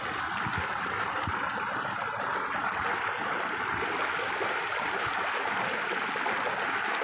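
A small cascade of stream water pouring over rocks: a steady, close splashing rush that swells up within the first half-second.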